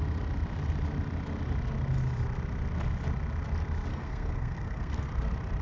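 Steady low outdoor rumble of road traffic and wind, with a few faint clicks.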